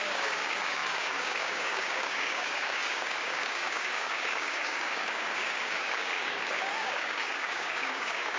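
A large audience applauding, with steady dense clapping throughout.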